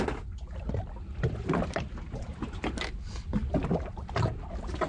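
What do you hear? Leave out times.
Water slapping and knocking against the hull of a small fishing boat.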